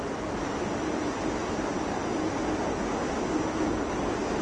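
Steady rushing rumble of a New York City subway car running, heard from inside the car, getting a little louder early on and then holding level.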